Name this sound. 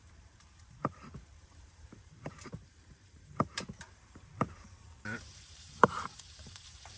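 knife chopping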